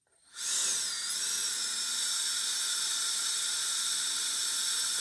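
EUKI F31 cordless turbo-fan air duster switched on at its lowest speed: about half a second in it starts with a wavering high whine that settles into a steady whine over a rush of air.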